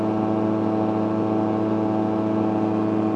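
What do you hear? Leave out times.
CGS Hawk ultralight's engine and propeller running at a steady cruise, about 5650 rpm, heard from the cockpit: a constant drone at an unchanging pitch.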